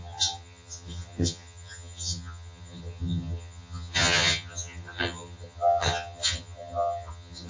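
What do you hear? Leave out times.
Close-miked eating of braised pork hock.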